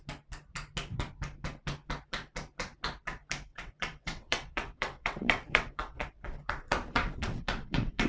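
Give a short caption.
Percussive shoulder-tapping massage (kōdahō).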